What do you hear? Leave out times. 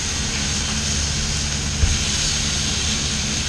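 Chicken breasts, salmon fillets and vegetables sizzling steadily on a hot flat-top griddle.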